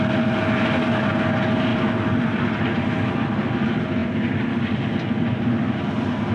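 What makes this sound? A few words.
combine harvester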